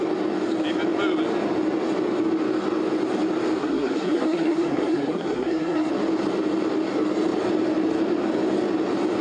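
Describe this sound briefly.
Propane forge burner running with a steady rushing noise and a low hum, heating a Damascus knife blade to quench temperature.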